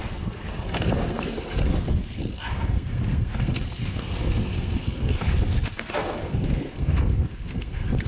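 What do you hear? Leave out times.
Mountain bike ridden hard over dirt singletrack: tyres rolling on dirt, with the chain and frame rattling and knocking over bumps and roots, and wind on the microphone.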